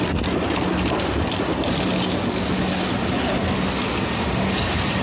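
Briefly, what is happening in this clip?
Steady rolling noise of a bicycle ride on a city street.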